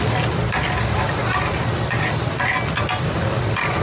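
Metal spatula scraping and clanking in irregular strokes on a large flat iron tawa where beef liver fries sizzling in oil, over a steady low hum.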